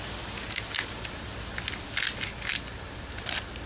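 Hand-held salt grinder being twisted, giving a string of short, sharp, irregular crunching clicks as the salt is ground.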